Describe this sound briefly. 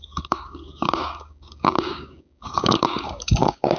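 Close-miked chewing of hard, brittle grey pieces, with a lapel microphone held right at the lips.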